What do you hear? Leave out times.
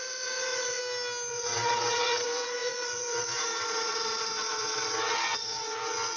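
A small benchtop machine tool runs an end mill through the metal chassis of an N scale Atlas Dash 8 locomotive.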